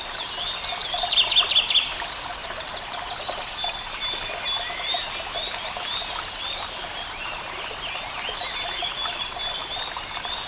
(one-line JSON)
{"title": "Dlouhý Důl, Krásná Lípa, Czechia - Ptáci a potok", "date": "2020-05-10 07:21:00", "description": "Ptačí sněm snímaný u potoka.. nahráno na ZOOM H6", "latitude": "50.92", "longitude": "14.47", "altitude": "373", "timezone": "Europe/Prague"}